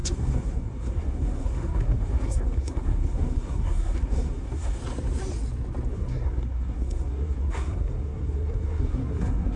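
A 4x4 driving steadily along a dirt and gravel trail: a continuous low rumble of engine, tyres and wind.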